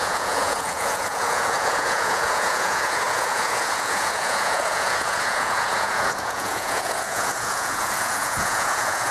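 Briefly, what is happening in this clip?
Lionel O-gauge model trains running on three-rail track: a steady rolling rumble of metal wheels and motors on the rails.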